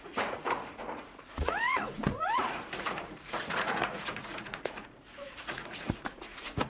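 A struggle: scuffling and knocks, with two short, rising high-pitched cries from a woman about two seconds in.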